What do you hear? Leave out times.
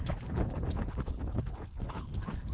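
Camera mount on a running dog jolting with each stride: quick, irregular thumps and knocks from the dog's footfalls and the shaking mount, over a heavy low rumble.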